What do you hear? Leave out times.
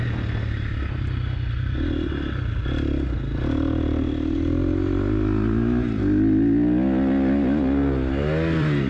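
Motocross bike engine under riding load, heard close from on the bike, revving up and dropping back again and again as the throttle opens and closes, its pitch rising and falling with each surge.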